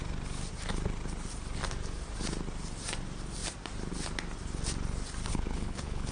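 Fingers and nails rubbing and scratching over cotton knee-high socks, faint and close, with scattered small crisp ticks over a low rough rustle.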